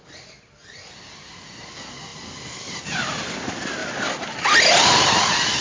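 Hobao Hyper ST Pro RC truck's brushless electric motor whining as it drives past over grass. It grows louder as it approaches, is loudest as it passes close about five seconds in, with the whine falling in pitch, then fades as it drives away.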